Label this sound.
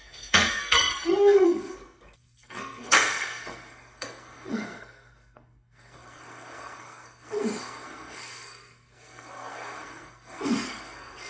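breathing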